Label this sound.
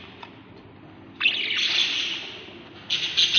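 budgie chick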